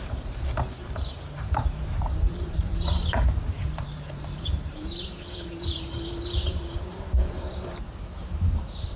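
Small birds chirping in the background while a knife trims and scrapes a raw veal rack on a wooden board, with a few sharp clicks and soft knocks as the blade meets bone and wood.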